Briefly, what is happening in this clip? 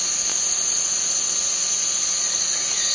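Rainforest insects in a steady, high-pitched, unbroken chorus, with a low steady hum underneath.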